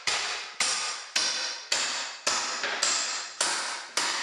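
Steady hammering from renovation work: sharp, evenly spaced blows about two a second, each dying away in a short ring.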